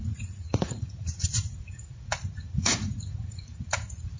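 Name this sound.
clicks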